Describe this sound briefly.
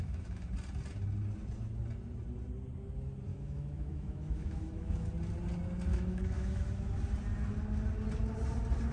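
ÖBB class 4020 electric multiple unit accelerating, heard from inside the passenger car.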